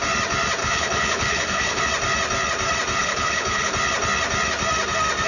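Lincoln Ranger 250 welder's gas engine being cranked by its electric starter, turning over steadily with a starter whine but not firing, then stopping abruptly near the end. A crank-no-start, which the mechanic traces to a fuel-feed problem.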